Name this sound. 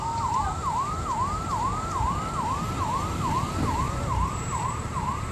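siren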